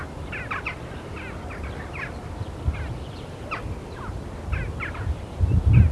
Suchy Las, road surrounding the landfill site - a flock of birds passing above
Poland, 3 February 2013